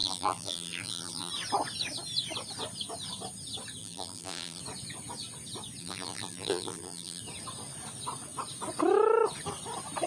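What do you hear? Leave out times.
Domestic chickens foraging.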